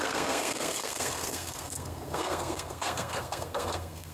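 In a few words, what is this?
absorbent bag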